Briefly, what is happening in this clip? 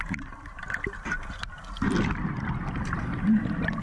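Scuba regulator exhaust bubbles heard underwater.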